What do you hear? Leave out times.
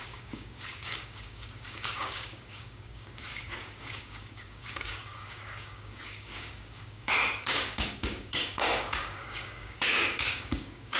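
Hands faintly rubbing aftershave balm over the face.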